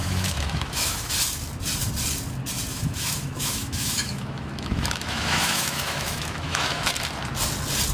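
Dry yellow split peas rustling and clattering against the inside of a steel pot as a hand stirs and sifts through them, an uneven gritty rattle that surges and eases.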